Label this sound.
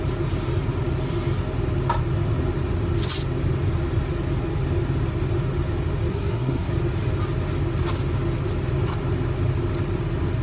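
utility knife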